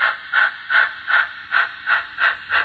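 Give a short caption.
Sound-fitted N gauge model of a Stanier 8F steam locomotive, its speaker playing exhaust chuffs as it pulls away.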